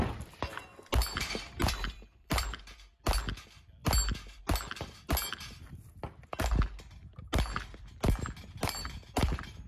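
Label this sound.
pistol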